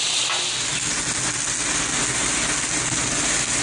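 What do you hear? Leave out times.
Zucchini spears sizzling steadily in avocado oil on a Blackstone 36-inch flat-top griddle.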